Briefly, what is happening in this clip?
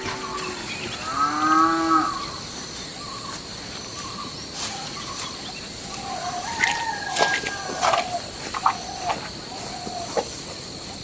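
Rural evening ambience.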